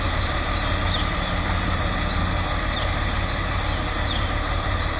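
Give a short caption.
Vintage diesel railcar's engine idling steadily while it stands in the station, a constant low rumble. Birds chirp briefly over it.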